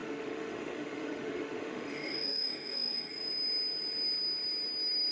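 Metal lathe running while a carbide tool cuts a phosphor-bronze bushing. About two seconds in, a steady high-pitched squeal from the cut starts and holds, and the sound gets louder.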